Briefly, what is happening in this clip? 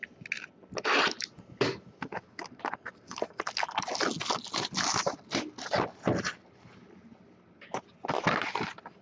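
Foil-wrapped trading card packs crinkling and rustling as they are handled and pulled out of a cardboard hobby box, in irregular bursts with short pauses.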